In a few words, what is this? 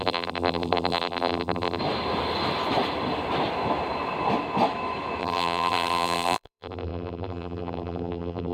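diesel locomotive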